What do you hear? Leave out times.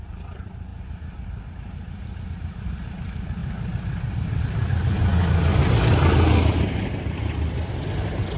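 Diesel-hauled passenger train passing.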